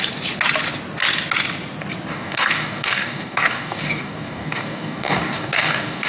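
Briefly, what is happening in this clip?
Weapons clacking together in a wushu sparring set: broadsword and crutch against a spear, sharp strikes at an irregular pace, often two or three in quick succession.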